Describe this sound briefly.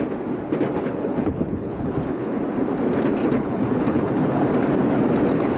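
Miniature ride-on railway train running along its track.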